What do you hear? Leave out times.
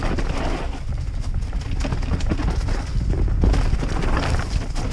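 YT Capra enduro mountain bike rattling down a rocky, leaf-covered trail: tyres rolling over stones and roots with a steady rumble and many uneven knocks from the bike.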